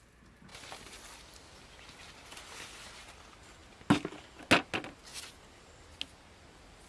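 Footsteps and rustling of corn leaves as a person pushes through a cornfield, with two sharp knocks a little past halfway and a few fainter clicks after.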